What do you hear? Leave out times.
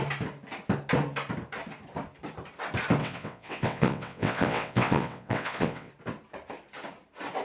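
A football being tapped, bounced and kicked on a concrete floor in a bare small room: many quick, irregular thumps and shoe scuffs.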